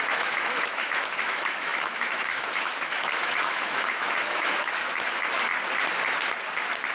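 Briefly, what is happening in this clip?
Concert-hall audience applauding steadily, many hands clapping at once.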